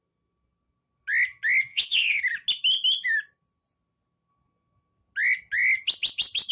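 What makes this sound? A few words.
thrush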